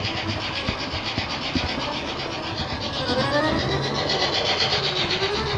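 H0-scale model train running along the layout track, heard close up from on board: a steady rubbing rattle of wheels and mechanism, with a higher rising tone coming in about halfway through.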